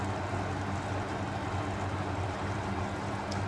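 Oil-and-curd masala of onions and spices simmering and sizzling steadily in a large aluminium pot, with a low steady hum underneath.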